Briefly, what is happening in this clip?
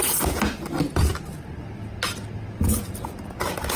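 Laser-cut acrylic printer-frame plates scraping and clacking against one another and the foam packing as they are lifted and shuffled in the box.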